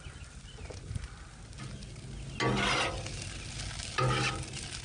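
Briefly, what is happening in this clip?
Butter sizzling on a hot steel flat-top griddle as it is squeezed over French toast roll-ups.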